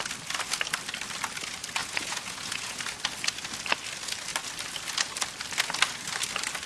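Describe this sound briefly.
Wood log fire crackling steadily, a dense run of small snaps and pops over a soft hiss of burning wood.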